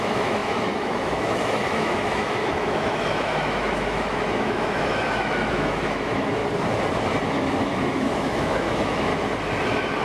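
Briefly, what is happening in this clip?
A Great Western Railway Intercity Express Train (Class 800-series) passing through a station at speed, a steady, loud rush of wheels on rail.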